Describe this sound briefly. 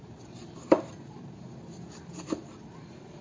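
Kitchen knife slicing strawberries on a plastic cutting board: about six sharp taps of the blade against the board, spaced irregularly.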